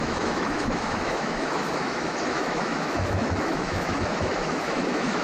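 Steady rushing of a shallow river running over a rocky bed, with a few low buffets of wind on the microphone partway through and near the end.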